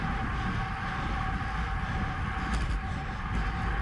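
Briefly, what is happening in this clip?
Wind buffeting the microphone of a handlebar-mounted action camera, with tyre rolling noise, as a road bike is ridden at about 34 km/h on Roval Rapide CLX64 wheels. A steady thin whine runs under the rush.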